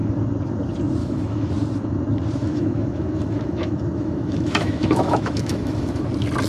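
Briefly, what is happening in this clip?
A small engine running steadily with a low drone, while a gill net is hauled by hand over the side of a wooden boat.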